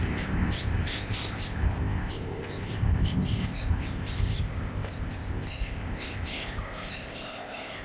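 Birds calling outdoors in short, scattered calls over a steady low rumble of distant road traffic.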